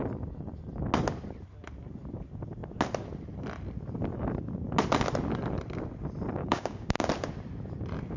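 Lesli 'Peak Power' fireworks cake firing shots into the sky: a series of sharp bangs from bursting shells, roughly one every one to two seconds, over a steady rumble.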